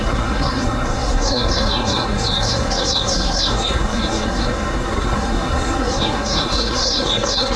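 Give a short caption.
Small birds calling in four bursts of rapid, high chirping trills, over a steady low rumble and hum.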